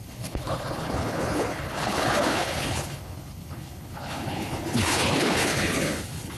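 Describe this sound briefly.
Sea waves washing in and breaking, rising and falling in surges.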